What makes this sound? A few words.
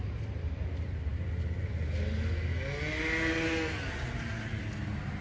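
wind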